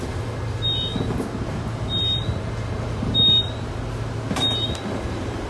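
Door-open beeper of a Queensland Rail New Generation Rollingstock train sounding while the doors stand open at a station: a short, high beep about every second and a quarter. Under it runs the carriage's steady low hum, with a click about four and a half seconds in.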